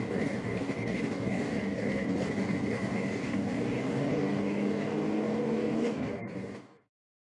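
A car engine running loudly and revving, with a steady whine above it. Its pitch rises a little about four seconds in, then the sound drops away about six seconds in and fades out.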